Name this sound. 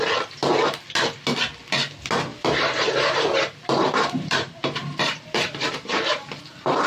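stir-frying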